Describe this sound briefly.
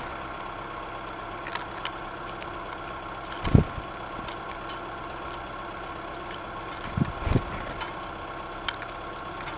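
A steady hum with several fixed tones, with a few sharp knocks on the wooden feeder tray from a common blackbird landing and pecking.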